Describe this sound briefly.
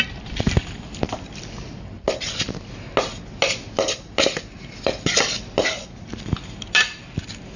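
Wooden spatula scraping and knocking against a stainless steel bowl while food is lifted out onto a plate.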